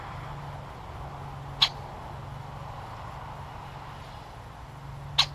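Two loud, sharp single call notes from a blackbird at the feeder, about three and a half seconds apart, with a short falling chirp at the very start.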